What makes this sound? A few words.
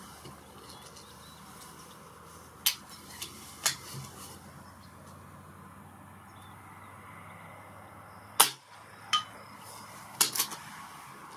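air rifle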